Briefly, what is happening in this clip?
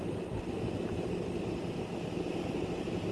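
Heavy engine idling steadily: a constant low hum with a faint, even, high whine above it.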